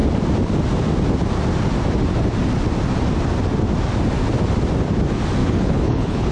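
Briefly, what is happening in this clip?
Steady rumble of road and wind noise from a moving car, low and even throughout, with no distinct events.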